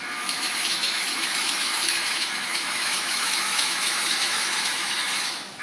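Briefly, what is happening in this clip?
WowWee Rovio robot's drive motors and gears whirring as it drives on its omni-wheels.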